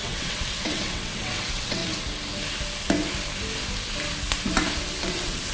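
Chunks of carrot and onion sizzling in oil in a stainless steel wok while being stirred with a wooden spoon, with a few short knocks of the spoon against the pan.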